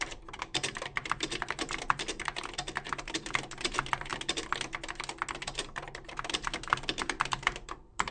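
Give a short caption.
Fast typing on a Chyron Telesystems 4044 keyboard: Key Tronic foam-and-foil linear switches under thick double-shot ABS keycaps in an all-steel case, giving a dense, unbroken run of keystroke clacks.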